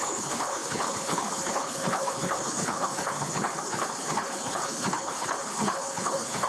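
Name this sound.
treadmill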